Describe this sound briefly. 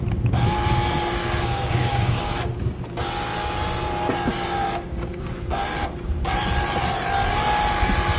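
Small electric motor of a Bass Pro Shops Nitro RC fishing boat running with a steady high whine.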